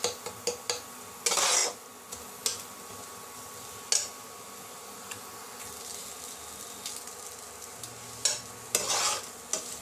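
Steel spatula scraping and stirring egg bhurji in a non-stick pot as it is cooked down until dry. The scraping comes in irregular bursts with sharp clicks: a cluster at the start, a louder scrape about one and a half seconds in, and several near the end, with a faint sizzle of frying between.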